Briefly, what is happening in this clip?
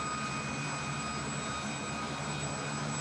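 CH-47 Chinook helicopter's turbines idling on the ground: a steady whine over a low hum.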